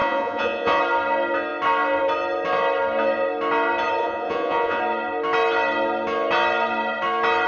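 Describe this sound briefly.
Swinging church bells of a three-bell tower ring, by Rincker (1952) and Johann Peter Bach (1759), ringing together, heard close up in the belfry. The clapper strokes follow one another steadily and overlap, building a dense, continuous ringing of several bell tones.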